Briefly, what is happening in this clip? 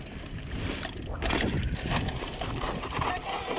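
Mountain bike rolling over a rough dirt trail.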